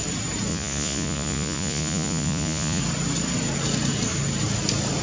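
An engine drones steadily, its pitch sinking slowly, under an even hiss and a thin, steady high tone.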